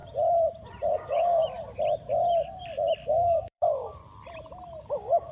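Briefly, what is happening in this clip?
Spotted doves cooing.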